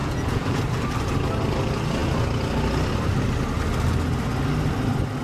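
Engine and road noise of a moving motorcycle tricycle, heard from inside the sidecar: a steady low engine rumble under constant road noise.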